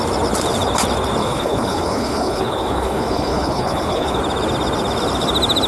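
Insects trilling in late-summer riverbank grass: several overlapping high, finely pulsed trills that come and go, over a steady low outdoor hiss. There are two sharp clicks near the start and about half a second in.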